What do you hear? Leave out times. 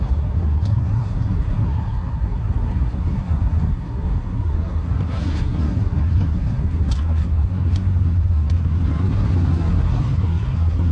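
Street traffic noise: a steady low rumble of passing engines.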